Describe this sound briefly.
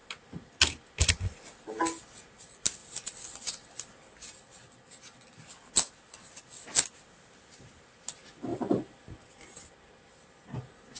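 Irregular sharp clicks and knocks, well over a dozen scattered through, a few with a low thump, over faint background hiss.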